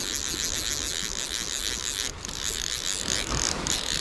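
Fly reel ratcheting with a continuous fast buzzing click as line runs on or off the spool during a fight with a trout, broken briefly about halfway through and again near the end.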